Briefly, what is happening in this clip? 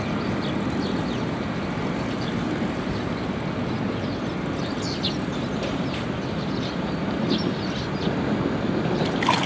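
Passing vehicle traffic.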